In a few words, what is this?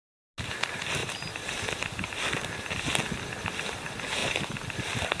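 footsteps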